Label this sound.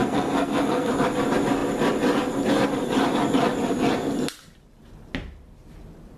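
butane torch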